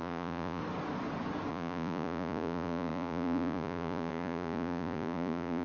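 Inside a Montréal Métro Azur (MPM-10) rubber-tyred train running through the tunnel: a steady rush of running noise with faint low steady tones from the drive, as the train nears a station.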